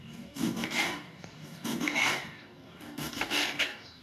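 Kitchen knife slicing through a tomato and scraping on a cutting board: three drawn strokes about a second apart, each lasting about half a second.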